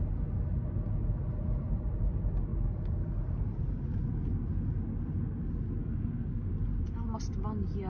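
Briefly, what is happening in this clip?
Steady low rumble of a car driving along a street, heard from inside the cabin: engine and tyre noise.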